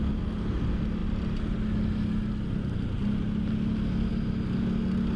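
Motorcycle engine running at a steady cruise, with road and wind noise on the microphone; the engine note fades briefly about halfway through, then holds steady again.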